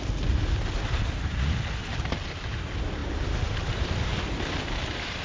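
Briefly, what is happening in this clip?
Wind buffeting the microphone of a camera on a skier moving at about 20 mph, with the hiss of skis sliding over packed snow.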